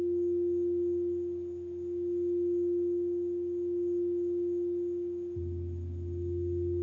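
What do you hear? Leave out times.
Crystal singing bowls sounding long, steady tones that pulse slowly in loudness as they are played with a mallet.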